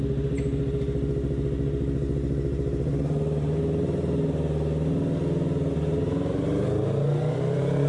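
Sport motorcycle engine running at a steady idle just after starting. From about a third of the way in, its pitch climbs slowly as the bike pulls away at low speed. Near the end the engine sound cuts off abruptly and a different, noisier sound takes over.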